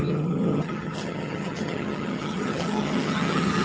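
A motor vehicle's engine runs steadily close by, then drops away about a second in, leaving rough street traffic noise; a steady engine hum returns near the end.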